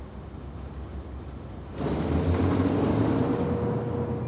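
Diesel engines of three coupled ex-NS 2400 series diesel-electric locomotives working a train: a low rumble that rises sharply about two seconds in as the engines open up under load, then eases slightly.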